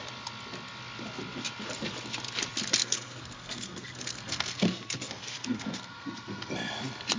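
Handling noise from a retractable tape measure and the phone: irregular light clicks and knocks, over a steady low hum.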